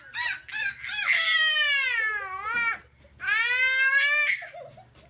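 A baby's high-pitched laughing squeals mixed with a woman's playful monkey-like calls: short quick hoots, then two long sliding whoops, the first dipping then rising, the second rising.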